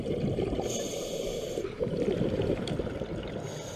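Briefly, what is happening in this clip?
Scuba regulator breathing underwater.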